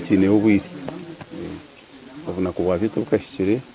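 A man's voice speaking in two short stretches, separated by a pause of about a second and a half.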